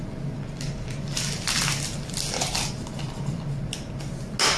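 Clear plastic zip-top bag crinkling and rustling as rice flour is tipped into it from a plastic measuring cup, with a short sharp knock near the end.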